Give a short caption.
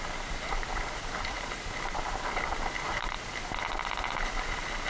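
Bicycle ridden over a rough dirt track: bursts of rattling and clicking from the bike as it goes over bumps, over a constant low rumble.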